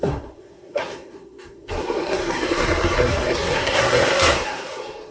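Electric hand mixer beating an egg into creamed butter and sugar in a plastic bowl: two light knocks early, then the mixer runs steadily for about two and a half seconds and winds down near the end.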